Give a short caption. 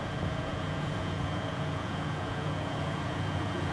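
Vehicle engine idling steadily: a low, even hum with a few steady tones above it.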